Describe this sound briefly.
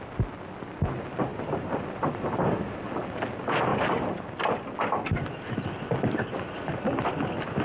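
A run of irregular sharp bangs and knocks, some in quick clusters, over the hiss of an old film soundtrack.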